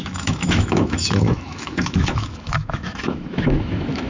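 Scattered, irregular clicks and knocks, about half a dozen, with soft rustling between them.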